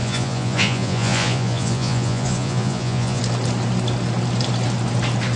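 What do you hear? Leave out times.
Breaded fish fillet frying in a skillet of hot oil: a steady sizzle with scattered crackles and pops, over a low steady hum.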